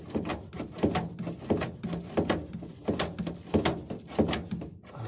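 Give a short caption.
A hand grease gun is being pumped into a grease fitting on a combine harvester.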